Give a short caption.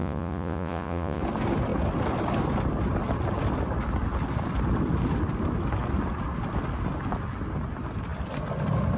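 New Holland Workmaster 75 tractor's diesel engine running steadily as the tractor drives along a gravel driveway, with wind buffeting the microphone.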